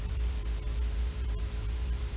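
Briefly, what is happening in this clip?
Steady low electrical hum with a ladder of overtones under an even hiss.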